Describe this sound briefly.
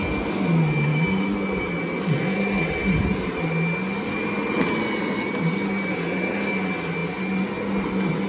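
Kirby Sentria upright vacuum running steadily while it is pushed back and forth over carpet. A high whine sits over a low motor hum whose pitch dips now and then.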